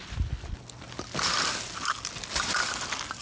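Dry crunching and rustling of bark, twigs and ground litter being walked over and picked through, in irregular bursts from about half a second in.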